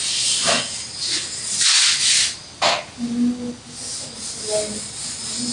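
A whiteboard duster wiping across a whiteboard, heard as a few short, faint swishes, the strongest about one and a half seconds in.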